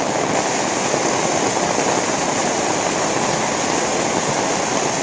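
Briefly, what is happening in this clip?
Heavy rain falling steadily on a waterlogged paved lane, the drops splashing into the standing water.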